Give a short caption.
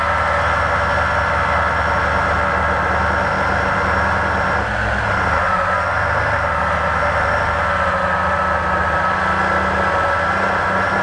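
Blade 350 QX quadcopter's four electric motors and propellers running in flight, heard from the GoPro mounted on the airframe: a steady whine over a low buzz, shifting slightly in pitch now and then as it manoeuvres.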